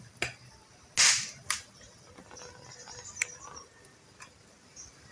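Small open wood fire crackling: a few sharp irregular pops, the loudest a little over a second in.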